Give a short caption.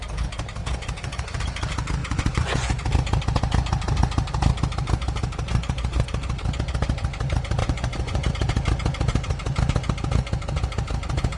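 Exhaust note of a 1988 VW Vanagon's water-cooled flat-four idling roughly through a newly fitted catalytic converter and muffler. The uneven running is a misfire, which the owner has not yet traced and suspects may lie in the spark plugs or injectors.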